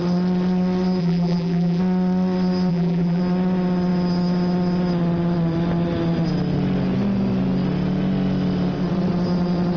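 Quadcopter's Sunnysky 2216 1250 kV brushless motors and propellers whining steadily, close to the onboard camera. About six seconds in the pitch drops and splits into two tones as the motors slow, then climbs back to a steady whine near the end.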